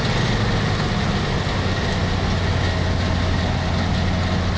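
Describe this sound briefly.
Heavy vehicle engine running steadily.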